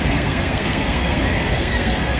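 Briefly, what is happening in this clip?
Florida East Coast Railway freight train of loaded hopper and tank cars rolling past: a steady, loud rumble of steel wheels on rail with clickety-clack over the rail joints.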